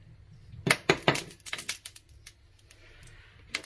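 A quick run of sharp clicks and clinks about a second in, then a single one near the end: hard kitchen items such as a bottle and bowl being handled and set down beside the stove.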